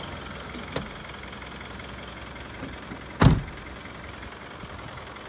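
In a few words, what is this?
truck engine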